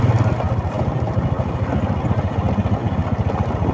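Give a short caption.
Small motorcycle engine running steadily at low speed, with road and wind noise.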